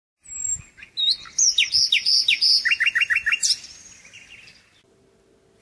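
A songbird singing: a run of varied high chirps and whistles, then a quick trill of falling notes, stopping about four seconds in.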